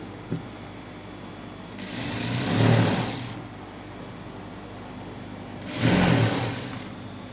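Industrial single-needle sewing machine stitching a seam in two runs, each a second or so long, the second beginning about six seconds in, with a low steady hum between the runs.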